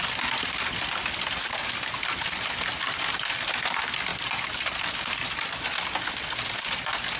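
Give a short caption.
Campfire burning with dense, irregular crackling.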